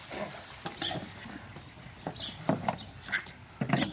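Irregular knocks and clunks as a long rowing boat and its oars come alongside a wooden jetty and are caught with poles, with a few brief high squeaks between them.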